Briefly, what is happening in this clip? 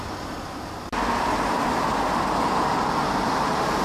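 Steady distant engine roar that swells and eases slowly.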